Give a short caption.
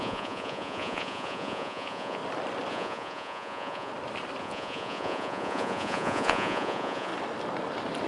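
Mountain bike rolling downhill on a rough trail: a steady rush of tyre and trail noise with scattered rattles and clicks.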